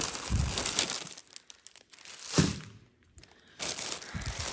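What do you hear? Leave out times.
Plastic grocery bags rustling and crinkling in bursts as groceries are handled and unpacked.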